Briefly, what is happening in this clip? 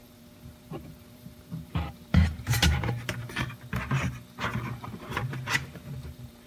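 Transmission fluid being poured from a plastic jug into a plastic funnel.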